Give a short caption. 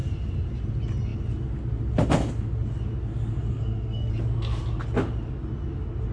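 Steady low hum.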